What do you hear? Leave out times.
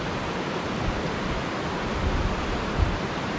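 Mountain stream water rushing in a steady, even hiss.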